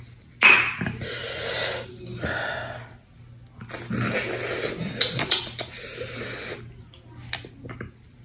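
Close-miked eating sounds from someone eating spicy boiled shellfish by hand: a sharp click about half a second in, then several long breaths drawn and pushed through the mouth, mixed with wet sucking and smacking.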